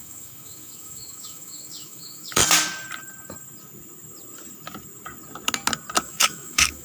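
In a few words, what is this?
air rifle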